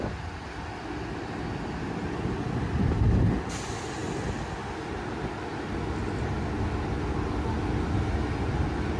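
Diesel engine of a Taiwan Railway R200 diesel-electric locomotive running as the locomotive creeps forward. It makes a low rumbling that swells briefly about three and a half seconds in and then builds slowly, with a hiss cutting in just after the swell.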